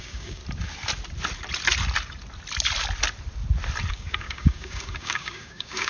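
Close handling noise as small fish are unhooked and dropped into a plastic bucket with water in it: scattered rustles, small splashes and taps, and one sharper knock a little past the middle, over a low rumble.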